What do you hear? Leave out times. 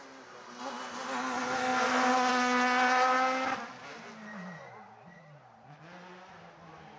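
Rally car passing at speed.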